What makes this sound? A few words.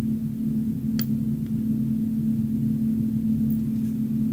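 hum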